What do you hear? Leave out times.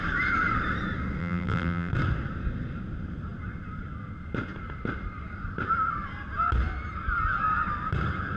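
Aerial fireworks shells bursting: about nine sharp bangs at irregular intervals, some in quick pairs.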